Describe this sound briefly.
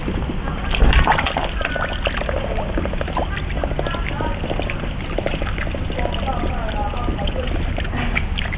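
Water splashing and slurping at a pond surface as koi crowd and gulp at the top while black swans dip their bills in among them.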